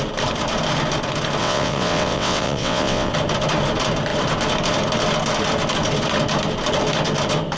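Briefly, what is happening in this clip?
Hail and rain drumming on a window: a dense, rapid patter of small impacts over a steady rush that keeps up throughout.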